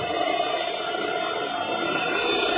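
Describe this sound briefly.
Electric hand mixer running steadily, its beaters churning thick cake batter as the flour mix is beaten in. The motor gives a steady high whine over the churning.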